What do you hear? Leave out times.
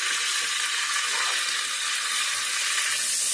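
Hot cooking oil sizzling steadily on a gas stove.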